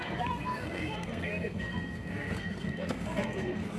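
Voices of several people talking and calling at a distance, with no one close to the microphone, over a steady low hum and a faint steady high tone.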